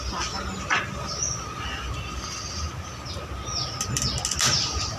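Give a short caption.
Small birds chirping now and then, short high calls scattered throughout, over a low rumble and a faint steady high hum.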